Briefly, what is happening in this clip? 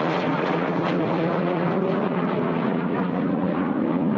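Mikoyan MiG-29 fighter's twin jet engines running loud and steady during a display pass. The sound swirls, its tone sweeping down and back up as the jet passes overhead.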